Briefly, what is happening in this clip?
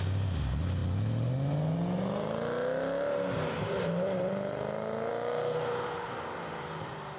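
BMW E93 M3's 4.0-litre V8 through an Eisenmann Race exhaust, accelerating hard from a standstill.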